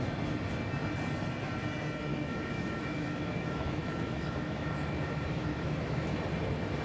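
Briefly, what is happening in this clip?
Loaded double-stack intermodal well cars rolling past at track speed: a steady rumble of steel wheels on the rails, with a few thin, steady high tones over it.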